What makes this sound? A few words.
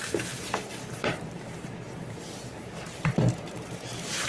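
plastic wrap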